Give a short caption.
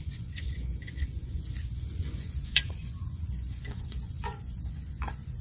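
Light metallic clicks and taps as a drum-brake shoe hold-down spring and retainer cup are pressed onto the pin with a hold-down tool.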